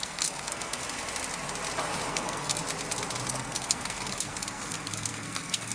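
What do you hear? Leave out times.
Pork roast searing on the hot grate of an electric tabletop grill: steady sizzling with a dense crackle of fat popping and spitting.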